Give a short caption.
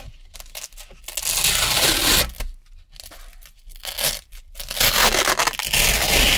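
Velcro-backed discs being peeled one at a time off a board of Velcro strips.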